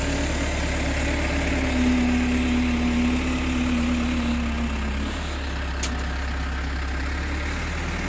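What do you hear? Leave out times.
JLG telehandler's diesel engine running steadily at idle.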